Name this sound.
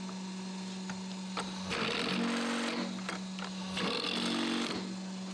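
drill press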